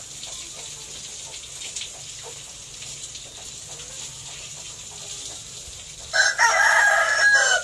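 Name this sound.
rooster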